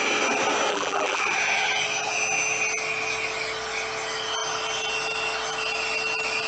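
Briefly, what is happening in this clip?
RevAir reverse-air hair dryer running, its base unit's suction fan drawing a section of hair into the wand: a steady rush of air over a constant hum, with a faint whistle that comes and goes and wavers in pitch.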